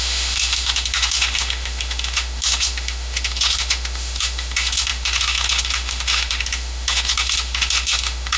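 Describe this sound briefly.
Typing on a computer keyboard: an irregular patter of key clicks in quick runs and short pauses, over a steady low hum.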